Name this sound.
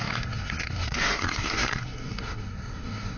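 paper wrapping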